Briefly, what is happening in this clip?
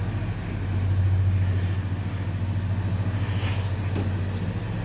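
A vehicle engine idling steadily, with a low hum. A few faint clicks come from a ratchet driving in the tail-light screws.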